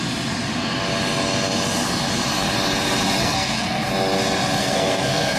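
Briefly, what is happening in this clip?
Daher TBM 910's Pratt & Whitney PT6A-66D turboprop running at taxi power, a steady high turbine whine over the propeller noise. It grows gradually louder as the aircraft comes closer.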